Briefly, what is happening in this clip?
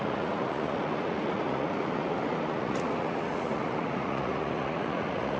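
Steady rushing noise of the fast-flowing Katun River, even and unbroken.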